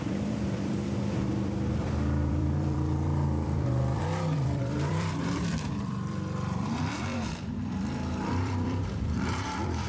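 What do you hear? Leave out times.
Racing jet boat engines running hard at high revs through river rapids, the pitch rising and falling as the boats pass, over the rush of the whitewater.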